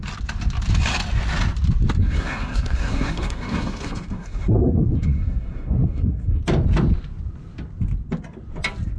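A foil-covered pan scraping and crinkling as it is slid off the metal grate of a vertical charcoal smoker, followed from about halfway by a series of metallic clanks and knocks. A low rumble, like wind on the microphone, runs underneath.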